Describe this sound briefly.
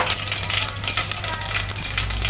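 Cumin, mustard seeds and dried red chillies sizzling in hot mustard oil in an aluminium pressure cooker, stirred with a spoon.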